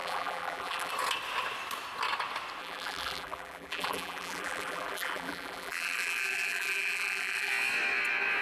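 Ice hockey skates scraping and sticks clacking on the ice. About five and a half seconds in, the arena's scoreboard buzzer starts: a steady, harsh, many-toned blare that holds to the end, signalling the end of a period.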